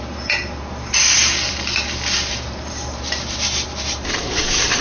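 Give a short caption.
Dishes and utensils being handled in a kitchen: a series of sharp clinks and knocks as things are picked up and set down.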